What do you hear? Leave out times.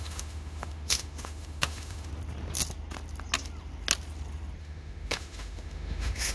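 Dry branches being snapped by hand: a string of sharp, irregular cracks, several of them loud.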